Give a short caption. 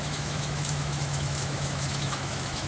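Steady rain falling, with single drops ticking here and there, over a low steady hum.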